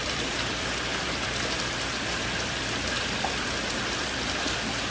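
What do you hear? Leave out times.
Steady splashing and trickling of water in an indoor shrimp-fishing pool, where bubbles and an inflow keep the water moving, over a steady low hum.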